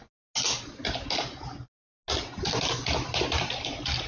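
Keystrokes on a computer keyboard, typing in short runs of rapid clicks with a few brief silent pauses between them.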